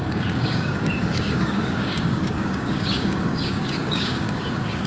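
Birds calling from the trees: many short chirps and calls, several a second, over a steady low rumble.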